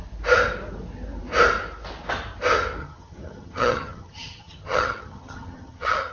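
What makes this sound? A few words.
breathing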